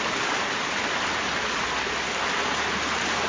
United Nations Plaza A, New York, NY, USA - Small waterfall at United Nations Plaza
Sounds of water from a small waterfall at 845 United Nations Plaza.